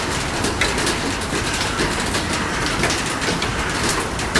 Seraing, Belgique - Rain and crows
In the abandoned coke plant, waiting in the tar and benzol section, while rain is falling. A lot of crows are calling and shouting. These birds love abandoned factories as it's very quiet, there's nobody.
Seraing, Belgium, 20 March 2017